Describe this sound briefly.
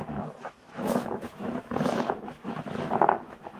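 Wet grout sponges soaked in thick soap suds, squeezed and wrung in gloved hands.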